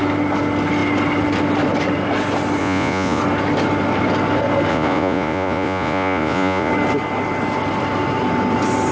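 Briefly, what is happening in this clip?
Yauza metro train (81-720/721) running on surface track.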